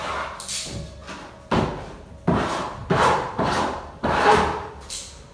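A run of about five quick strokes of a hand smoothing tool against freshly hung wallpaper, each starting sharply and dying away, coming faster from about one and a half seconds in.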